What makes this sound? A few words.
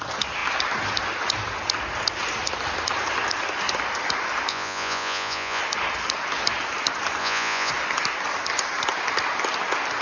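applause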